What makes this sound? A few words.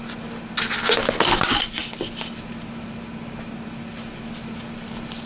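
plastic lid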